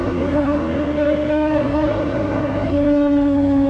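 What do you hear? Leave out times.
Sport motorcycle engine running continuously with a strong, fairly steady note.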